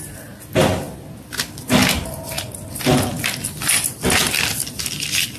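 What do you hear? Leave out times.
Oiled polythene sheet crinkling and rustling in irregular crackles under hands pressing and patting yam-and-rice-flour dough flat into a roti.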